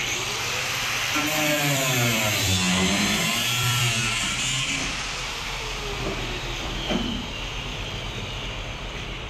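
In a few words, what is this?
cut-off grinder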